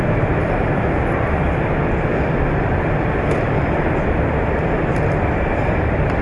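Steady, dense background din of an exhibition hall, even in level throughout, with a faint low hum underneath.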